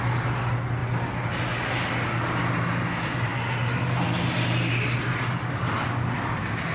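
Craftsman ½-horsepower chain-drive garage door opener running steadily with a constant motor hum as it moves the door.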